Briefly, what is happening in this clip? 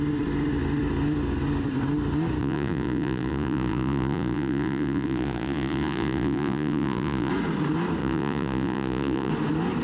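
2002 Arctic Cat ZR 800 Cross Country snowmobile's two-stroke twin running under way, its pitch rising and falling as the throttle is worked.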